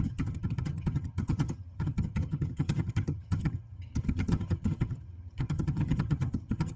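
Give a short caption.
Fast typing on a computer keyboard, a dense run of key clicks broken by short pauses.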